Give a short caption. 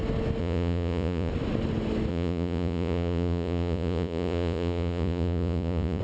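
Wind rush on a bike-mounted camera at road speed, with the engine note of a Honda CBR1100XX's inline-four cruising underneath, its pitch drifting gently up and down with the throttle.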